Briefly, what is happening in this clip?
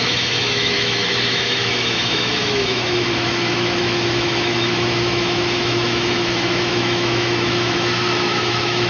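Shopsmith Mark V 520 motor driving its bandsaw, the blade cutting a circle through a wooden blank, with a steady motor hum throughout. The motor's tone dips lower a couple of times as the cut goes on.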